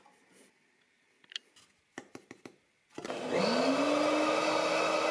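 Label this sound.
scroll saw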